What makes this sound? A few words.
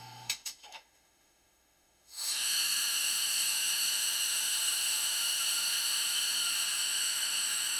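vacuum pump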